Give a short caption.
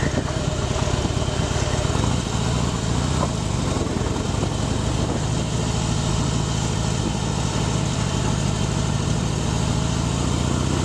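Harley-Davidson Night Train's V-twin, built up with a Screamin' Eagle 103-cubic-inch Stage II big-bore kit, running as the motorcycle is ridden, with wind buffeting the microphone.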